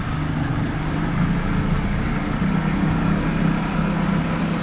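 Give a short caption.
Motorboat engine running steadily, its hum wavering slightly in pitch.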